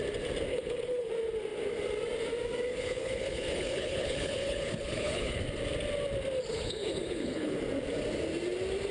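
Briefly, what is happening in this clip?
Electric go-kart's motor whining while it laps, its pitch sinking into each corner and climbing again on the straights, over a steady rumble from the track.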